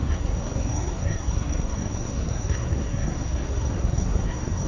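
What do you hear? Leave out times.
Outdoor summer morning ambience.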